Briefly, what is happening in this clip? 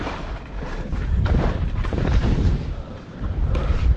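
Skis slashing and plowing through deep powder snow at speed, with wind rushing over the camera microphone and repeated thumps as the skis hit bumps and drops.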